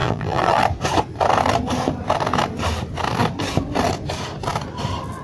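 Scissors cutting through a sheet of coloured paper, slicing off a thin strip: a run of short snips and rasping cuts one after another.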